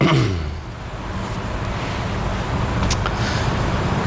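A man clears his throat, a short sound falling in pitch, followed by a pause of steady low hum and hiss.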